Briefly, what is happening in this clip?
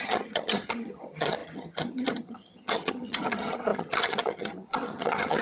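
Irregular clicks and clatter close to a microphone: hands handling a laptop, video cables and adapters on a lectern.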